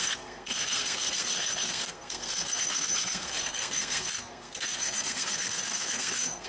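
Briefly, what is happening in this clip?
A hand brush scrubbing the metal face of a car's wheel hub with fast back-and-forth strokes, cleaning it off now that the brake rotor is removed.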